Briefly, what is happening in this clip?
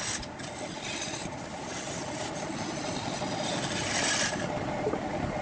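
A hand-held turning chisel cuts into a large red-wood baluster spinning on a wood lathe. It makes a scraping, rasping cut that comes in repeated louder bursts each time the tool bites and throws shavings.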